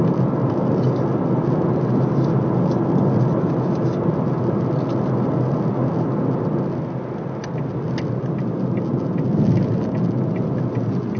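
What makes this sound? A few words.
car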